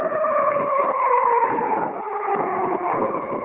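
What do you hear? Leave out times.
Japanese police patrol car's siren wailing on an emergency run. Its pitch climbs in a few short steps.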